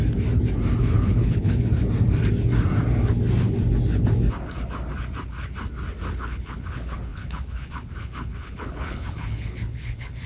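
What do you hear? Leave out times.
Soft, repeated scraping strokes of a green gua sha-style scraping tool drawn over oiled skin on a back.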